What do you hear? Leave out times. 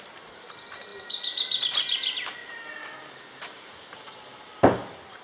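A bird's high trill.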